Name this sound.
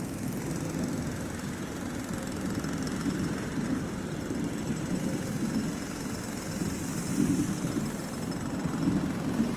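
tram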